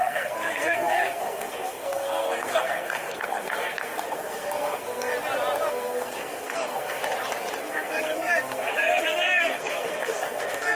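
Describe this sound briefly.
Ballpark crowd ambience: scattered voices of fans talking and calling out in the stands.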